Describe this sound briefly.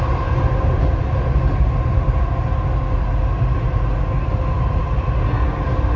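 Dubai Metro train running, heard from inside the carriage.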